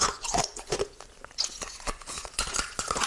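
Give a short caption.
Close-up crunching and chewing of ice, dense irregular cracks and crunches as it is bitten and broken.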